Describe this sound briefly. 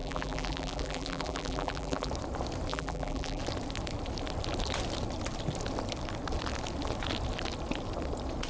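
Calming ambient background sound: a steady hiss with frequent, irregular crackles and pops.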